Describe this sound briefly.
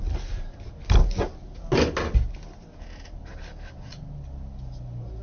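A cardboard trading-card hobby box being handled and opened on a desk: a run of knocks and clacks as the box is lifted, set down and cut with a box cutter.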